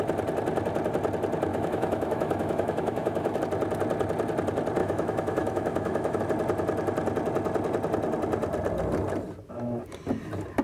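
Electric sewing machine running at a steady speed, its needle stitching a seam through cotton fabric with a rapid, even chatter. It stops abruptly near the end, followed by a few light knocks.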